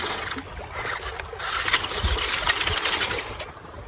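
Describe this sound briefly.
RC rock crawler driving over loose stones, its tyres crunching and clattering the rocks in irregular bursts.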